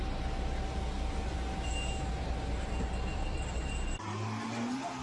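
A heavy vehicle's engine running with a steady low rumble. About three and a half seconds in, the sound changes abruptly to a different engine running at a steady pitch.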